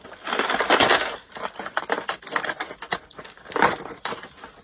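Crinkling and tearing as a cardboard advent calendar door is pushed open and the small toy inside is taken out, picked up close by a clip-on microphone. It is irregular and crackly, with two sharper tears, about a second in and at about four seconds.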